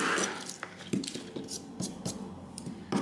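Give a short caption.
Kitchen knife chopping green onions on a wooden cutting board.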